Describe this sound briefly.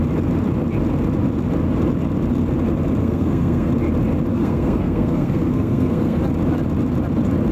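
Steady low cabin noise of a jet airliner in cruise, the engines and the rush of air heard from inside at a window seat.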